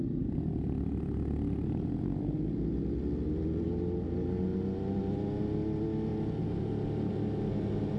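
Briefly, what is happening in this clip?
MV Agusta F3's inline three-cylinder engine, heard on board while riding in town. The engine pitch climbs as it accelerates and drops as the throttle rolls off, several times over.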